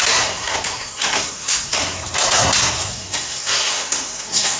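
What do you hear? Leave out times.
A wooden interior door being handled.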